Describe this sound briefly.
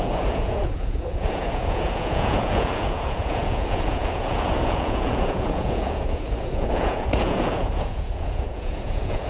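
Wind buffeting an action-camera microphone, mixed with the rush of powder snow spraying under a rider descending fast: a loud, steady rushing noise.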